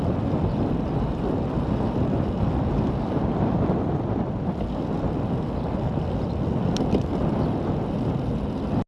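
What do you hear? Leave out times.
Steady wind rush and buffeting on the microphone of a camera riding on a moving bicycle, a continuous low rumble.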